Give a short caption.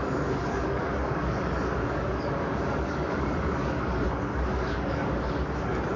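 MTR Kwun Tong line M-train running at speed through the underground tunnel, heard from inside the carriage: a steady, loud rumble of the wheels on the rails.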